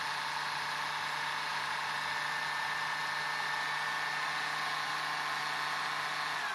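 Wltoys 12628 6x6 RC car's 540 brushed DC motor and drivetrain spinning all six wheels in the air with no load, a loud, steady high whine. Near the end the whine drops in pitch and winds down to a stop.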